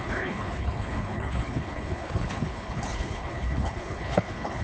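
Steady low outdoor background rumble with no distinct events, and a faint click about four seconds in.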